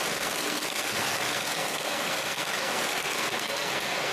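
S gauge model train running past close by, its cars' wheels rolling on the track in a steady rushing noise.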